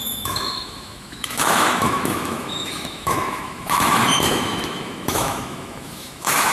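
Badminton rackets striking a shuttlecock in a fast rally: about four sharp hits, each ringing out in the large hall. The loudest hit comes about three and a half seconds in, from a jump smash. Court shoes squeak briefly on the floor between shots.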